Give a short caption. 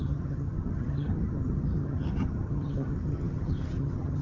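A domestic cat purring close to the microphone as it is stroked, a steady low rumble, with small birds chirping faintly in the background.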